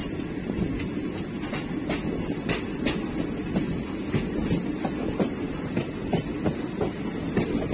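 Express passenger train running at speed, heard from the coach's open door: a steady rumble of the wheels on the track with irregular sharp clicks and knocks from the rail joints, coming more often in the second half.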